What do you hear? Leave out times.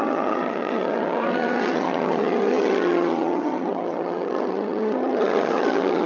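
Racing superbike's inline-four engine, the Honda CBR1000RR, revving hard as it accelerates out of a corner. Its pitch climbs through the gears and drops on the shifts.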